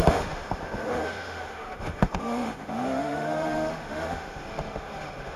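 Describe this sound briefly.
A Kawasaki dirt bike's engine revving up and down again and again as it is ridden over a dirt trail, with frequent sharp knocks and rattles from the bike.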